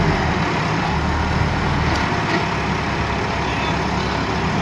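Massey Ferguson 375 tractor's four-cylinder diesel engine running hard under heavy load as it strains on a chain against a brick water tank too heavy to budge.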